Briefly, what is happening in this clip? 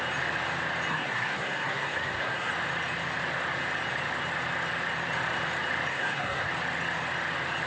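Truck-mounted borewell drilling rig running steadily while drilling, its engine and air compressor droning as compressed air blows water and rock cuttings out of the bore with a steady hiss.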